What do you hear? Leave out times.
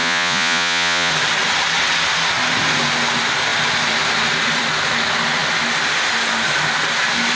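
Model railway train running on the layout: a steady hiss of wheels on the track with a low motor hum that wavers in pitch and strength.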